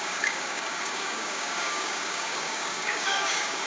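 Steady background noise of a busy dining room, with faint voices of other diners mixed in.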